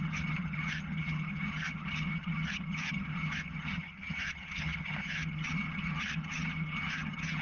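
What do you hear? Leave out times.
Bicycle riding noise picked up by a GoPro mounted on the bike's top tube: a steady low hum.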